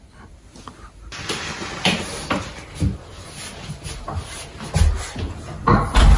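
Footsteps thudding on wooden stairs as people walk down, a few soft thuds and then a louder cluster near the end, over the rustle of a handheld camera on the move.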